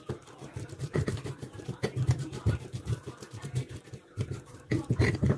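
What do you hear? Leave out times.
Stone pestle (ulekan) crushing and grinding boiled chillies, tomato and shallots in a stone mortar (cobek).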